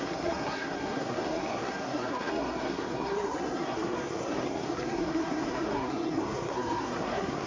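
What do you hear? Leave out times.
Multi-spindle CNC wood carving machine running: the spindle motors whine steadily over the continuous rasp of the cutters carving the wooden workpieces.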